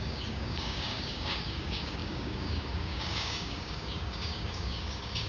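Short high-pitched chirps repeating on and off over a steady low rumble.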